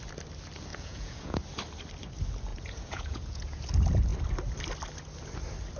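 Canal water sloshing and splashing as a keepnet full of fish is lowered into it to release the catch, with a few short splashes. A gust of wind buffets the microphone about four seconds in.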